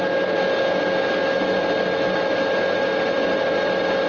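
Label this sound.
lathe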